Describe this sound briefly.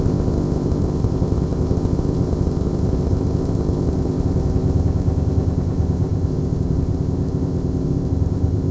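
Ford Mustang GT Coyote V8 cold-started through a catless exhaust with an X-pipe, resonators and quad tips.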